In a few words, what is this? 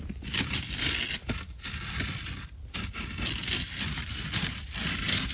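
rustling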